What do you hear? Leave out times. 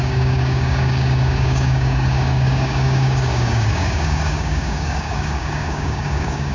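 Boat engine running steadily.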